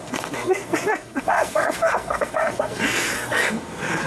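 A man's voice making quick, choppy vocal sounds with no clear words, rising and falling in pitch.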